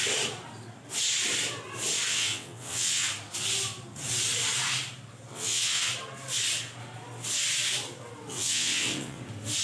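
Straw broom sweeping a wet concrete floor: a steady rhythm of swishing strokes, about one and a half a second.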